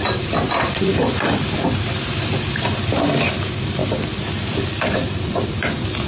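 Shredded chicken filling sizzling in a steel pan while a wooden spatula stirs it, with a steady hiss and sharp scrapes and knocks of the spatula against the pan, most between about a half and one and a half seconds in and twice more later.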